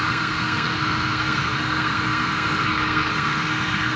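Steady background noise, an even hiss with a faint constant hum under it, without change.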